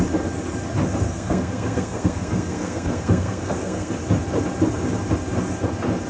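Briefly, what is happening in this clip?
Panasonic VX6 front-loading washing machine in its main wash, the drum turning the load with a steady rumble and irregular clicks and knocks.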